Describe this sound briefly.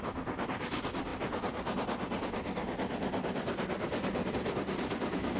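Steam tank locomotive approaching with its exhaust beats growing steadily louder as it nears.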